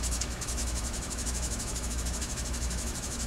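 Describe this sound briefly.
Sanding stick rubbed in quick, short, even strokes over a small plastic model-kit part: a faint, fast rasping that smooths the piece.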